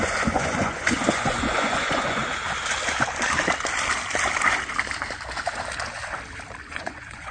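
A dog splashing as it wades and runs through shallow lake water, a steady run of small splashes that fades out near the end.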